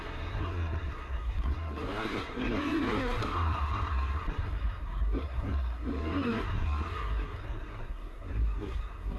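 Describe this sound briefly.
Dirt bike engine revving up and down as it is ridden along a trail, with wind buffeting the microphone.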